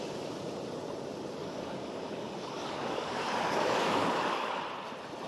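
Sea surf: small waves breaking and washing up a sandy beach, a steady rushing wash that swells louder about three and a half seconds in and fades out at the end.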